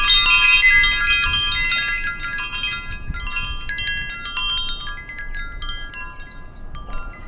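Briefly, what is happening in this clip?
Metal-tube wind chime ringing.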